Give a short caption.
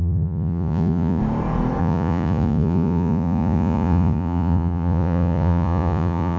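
Lexus car's engine, heard from inside the cabin, accelerating in several pulls.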